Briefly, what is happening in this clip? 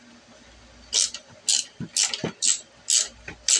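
Hand socket ratchet clicking in rapid runs of strokes as it backs out the last mounting bolt of a GY6 50cc scooter's ignition switch.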